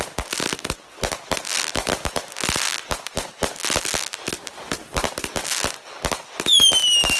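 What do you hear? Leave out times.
A chain of Winda Fireworks 200-gram consumer cakes fused together, firing in a dense, continuous barrage of launch thumps and crackling bursts.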